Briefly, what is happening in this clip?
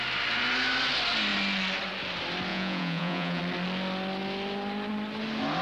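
Rally cars at full throttle on loose stages, passing one after another. Engines rev up and down through the gears under a rushing hiss from the tyres and surface.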